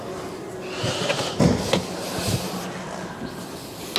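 Light handling and movement noise with two sharp clicks, about a second and a half and two seconds in.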